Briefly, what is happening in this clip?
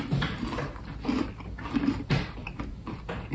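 Tortilla chips being bitten and chewed, a run of irregular crunches.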